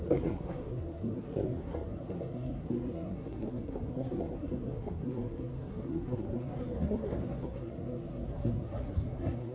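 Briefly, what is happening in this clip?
Alstom X'Trapolis electric suburban train running on the line, heard from on board: a steady low hum and rumble with irregular knocks and clicks from the wheels on the track.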